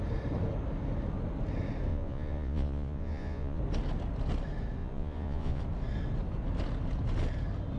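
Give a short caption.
Steady low rumble of wind and road noise picked up while riding a bicycle, with many short sharp clicks and rattles scattered through it.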